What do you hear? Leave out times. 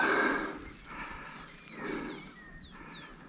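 Outdoor marsh ambience: insects chirping in a steady high-pitched drone.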